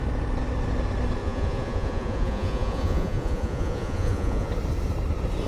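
Adventure motorcycle riding at speed: the engine runs steadily under a constant rush of wind and tyre noise as the road turns from pavement to loose gravel.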